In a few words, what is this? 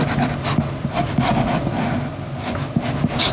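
stylus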